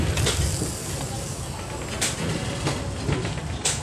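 Marinated pork chop sizzling over a charcoal grill, a steady hiss, with three sharp clicks spread through it.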